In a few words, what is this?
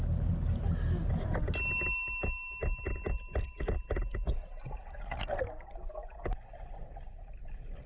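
boat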